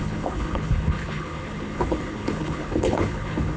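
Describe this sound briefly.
Recessed steel butterfly latch on a flight case being worked by hand: a string of small, irregular metallic clicks and clacks.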